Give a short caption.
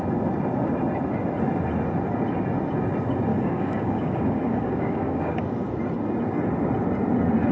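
Distant roar of a Boeing 737's twin jet engines during the climb after takeoff.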